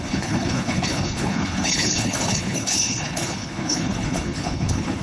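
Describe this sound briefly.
Covered hopper cars of a slow freight train rolling past close by: a steady rumble of wheels on rail with clickety-clack over the joints and a few faint high wheel squeals. Wind buffets the microphone.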